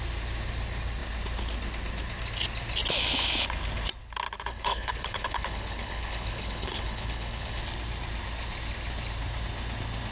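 A steady low motor hum, like an engine idling. About three seconds in there is a brief hiss, then one sharp click, then a quick run of ticks.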